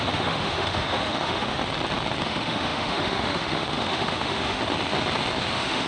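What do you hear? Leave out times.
Heavy rain pouring onto a road at night as a steady hiss, with vehicles driving through it.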